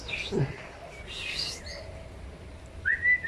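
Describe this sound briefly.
Small birds chirping.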